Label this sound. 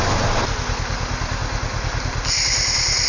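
motorcycle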